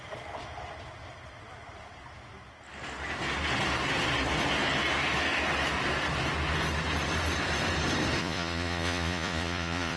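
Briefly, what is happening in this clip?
Electric trams running past on the tramway, a modern Flexity 2 and a Centenary car, their wheels clattering on the rails.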